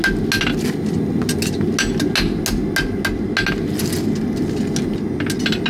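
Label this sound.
hammer on anvil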